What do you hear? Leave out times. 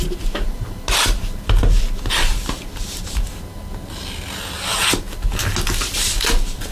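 Plastic wrapping torn and crinkled by hand as a sealed trading-card hobby box is opened and its wrapped card packs handled: irregular tearing and crackling with many scattered sharp rustles.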